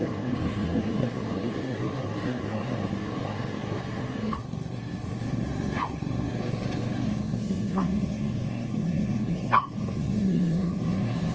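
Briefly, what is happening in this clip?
Truck-mounted leaf vacuum running steadily with an engine hum, its wide hose sucking up dry leaves.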